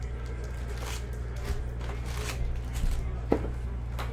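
Foil trading-card packs from a Panini Prizm hobby box crinkling as they are pulled out by hand and set down in stacks, with several sharp taps and clicks, the loudest about three and a half seconds in. A steady low hum runs underneath.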